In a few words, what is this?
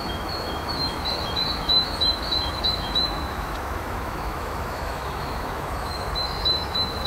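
bird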